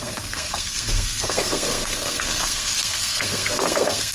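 Pork, garlic and onion frying in a stainless steel pan, sizzling and crackling as a plateful of raw green beans is tipped in, with the rustle and knock of the beans landing. There is a louder knock at the start and another about half a second in.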